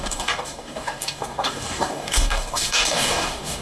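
Shishito peppers blistering in a hot pan, popping and crackling at irregular intervals, with a louder knock about two and a half seconds in.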